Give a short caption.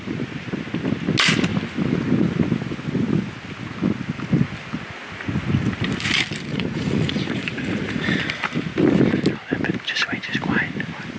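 Compound bow dry-fired with no arrow nocked.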